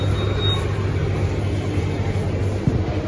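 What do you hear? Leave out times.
Steady low hum and background noise of a shop interior.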